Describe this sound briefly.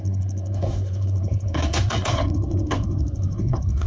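Hard plastic graded-card slabs clicking and tapping as they are handled.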